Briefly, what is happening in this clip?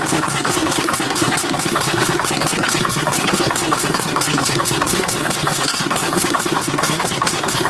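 An old stationary engine running steadily, with a rapid, even beat.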